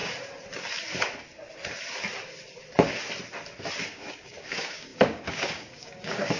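Hand squeezing and rubbing soft butter with sugar in a mixing bowl, a soft uneven squelching, with two sharp knocks against the bowl about two and a half and four and a half seconds in.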